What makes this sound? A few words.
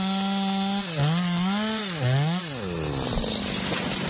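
chainsaw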